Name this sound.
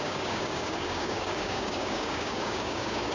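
creek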